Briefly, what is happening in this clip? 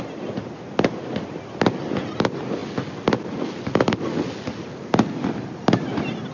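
Fireworks display going off.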